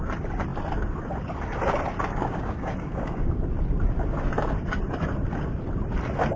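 Wind buffeting the microphone over open sea, a steady low rumbling noise, with scattered small clicks and rustles as a squid is handled and worked off the jig.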